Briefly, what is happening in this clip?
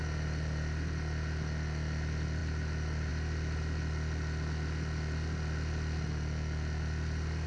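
Motorcycle engine idling just after start-up, running while the stator's AC output is measured.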